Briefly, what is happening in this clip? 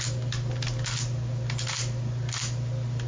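Plastic layer turns of a Giiker Super Cube smart 3x3 puzzle cube being scrambled by hand.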